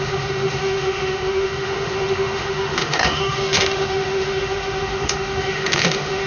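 A steady low hum with four sharp clicks, the first the loudest, spread over a few seconds, as of small parts or tools being handled on a workbench.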